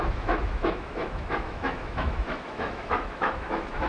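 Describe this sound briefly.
BR Standard Class 4 4-6-0 steam locomotive 75014 working hard under steam, its exhaust beats coming in a fast, even rhythm over a steady hiss.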